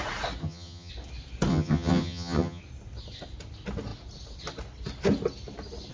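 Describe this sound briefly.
A cardboard parcel box being handled and turned over.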